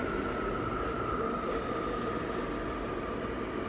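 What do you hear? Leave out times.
New York City subway train running in the tunnel: a steady low rumble with a high whine that slowly sinks in pitch, heard through a tiled passageway.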